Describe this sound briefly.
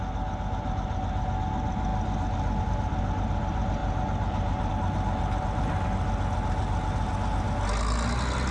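Heavy diesel farm-machinery engine running steadily.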